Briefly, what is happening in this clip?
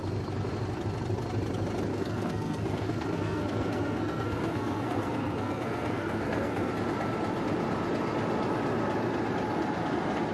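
Queensland Rail heritage diesel locomotives passing slowly at close range, their engines running with a low rumble along with the wheels on the rails.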